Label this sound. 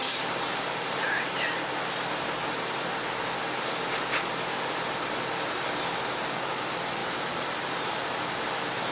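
retching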